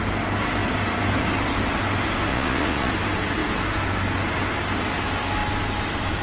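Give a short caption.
A train running through a station.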